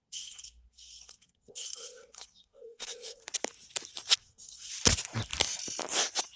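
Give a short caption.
LEGO Technic plastic pieces clicking, snapping and rattling as a model is pulled apart by hand.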